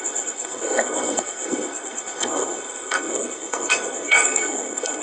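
Crickets trilling in a continuous high, finely pulsing chirr, faint but steady. A few short clicks break in, the loudest about four and a half seconds in.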